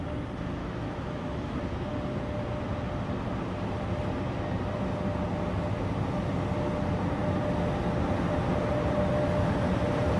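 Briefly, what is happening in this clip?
EP1M electric locomotive and its passenger coaches arriving and rolling past.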